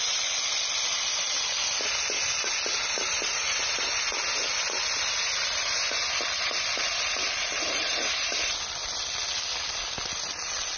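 Red chilli paste sizzling as it hits hot oil with sliced onions and green chillies in a metal kadai, while a spatula stirs it with a run of light scraping taps against the pan. The sizzle eases off about eight and a half seconds in.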